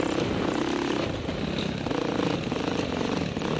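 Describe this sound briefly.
Dirt bike engine running under load through soft sand, its pitch rising and falling continually as the throttle is worked, with a steady wind rush over the microphone.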